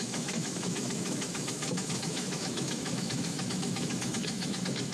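7¼-inch gauge miniature steam locomotive working a train away from a station, heard from the riding car just behind it: rapid, even exhaust beats over the hiss of steam.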